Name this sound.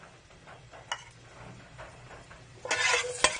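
frying onions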